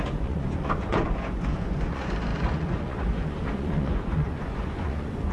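Steady low rumble of storm weather heard inside a ship's cabin, wind and sea noise, with one sharp knock about a second in.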